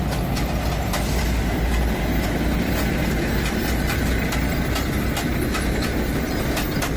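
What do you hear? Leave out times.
Heavy diesel engines of a dump semi-trailer and a Unimog with a shoulder spreader running steadily at low speed as they lay gravel along the road edge, a constant low rumble with faint scattered clicks.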